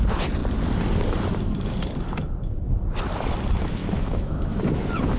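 Shimano Sahara 2500 spinning reel clicking in quick ticks while a striped bass is fought on a bent rod, the ticking pausing briefly about midway, over a low steady rumble.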